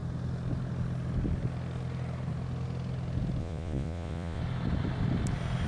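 Light propeller aircraft engine droning steadily in the distance, with scattered low bumps and a thump near the end.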